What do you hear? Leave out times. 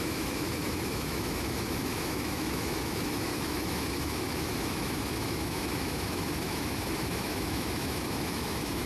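Wide waterfall in flood, muddy floodwater pouring over rock ledges: a loud, steady rushing of water.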